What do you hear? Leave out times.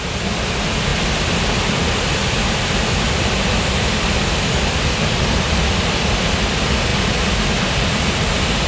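A waterfall.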